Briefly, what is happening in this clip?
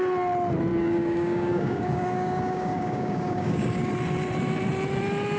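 Yamaha R6 600cc inline-four race bike engine running at high revs.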